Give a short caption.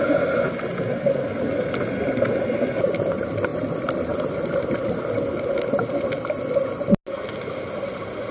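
Underwater sound of a scuba dive: gurgling bubbles from divers' regulators over a steady water hiss.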